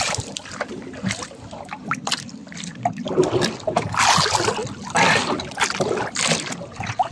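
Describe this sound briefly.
Water sloshing and splashing against a small boat's hull as fish on a handline are pulled up to the surface and lifted aboard, with irregular short splashes.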